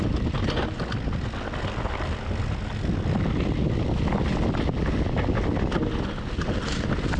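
Unica FS01 full-suspension mountain bike being ridden over a rough trail: steady tyre rumble and wind rushing on the microphone, with scattered clicks and rattles from the bike.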